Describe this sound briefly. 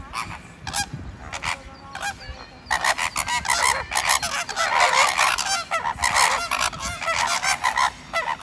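A flock of greater flamingos honking.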